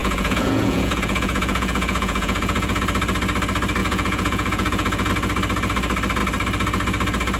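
The two-stroke twin engine of a 1988 Kawasaki 650SX stand-up jet ski runs steadily and loudly, kept going on gas poured into the intake, and sounds healthy. It will not run on its own fuel supply, which the owner puts down to a carburettor that needs rebuilding.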